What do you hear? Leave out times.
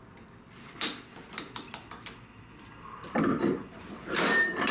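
Cordless drill motor running in several short bursts.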